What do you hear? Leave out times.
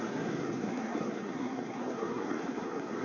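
Small two-bladed helicopter lifting off and flying away.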